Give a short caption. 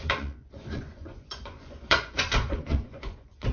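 Flat pry bar prying the old bathroom exhaust fan's sheet-metal housing and its mounting screws loose from the ceiling.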